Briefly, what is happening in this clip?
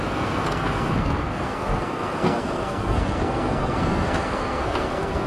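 An engine running steadily, with a few short knocks on top.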